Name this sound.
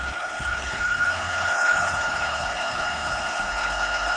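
heat gun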